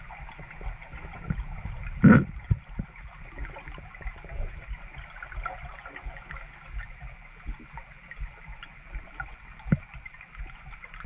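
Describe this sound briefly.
Underwater ambience in a river: a steady low rumble of water with scattered clicks and knocks.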